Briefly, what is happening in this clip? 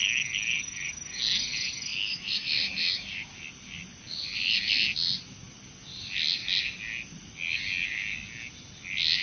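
Frog chorus.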